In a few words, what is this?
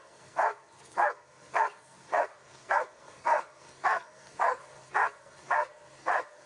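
dog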